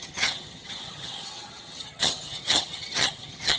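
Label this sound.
sickle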